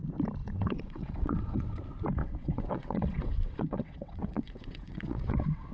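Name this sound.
water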